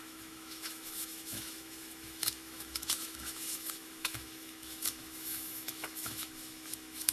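A paper strip being folded back and forth into an accordion and creased down by fingers on a table: soft, scattered crinkles and taps. A faint steady hum runs underneath.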